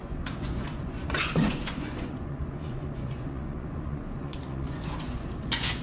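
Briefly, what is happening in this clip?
Metal clanking and knocking as a snowmobile's rear suspension skid is worked out of the track.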